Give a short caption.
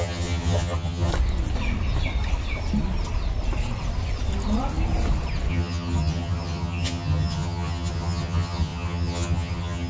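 Domestic hen clucking and her chicks peeping, faint.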